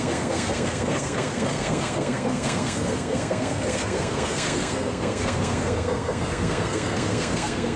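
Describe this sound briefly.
Loaded railroad flatcars of a freight train rolling past close by: a steady, loud rumble of steel wheels on the rails, with scattered sharp clicks from the wheels and trucks.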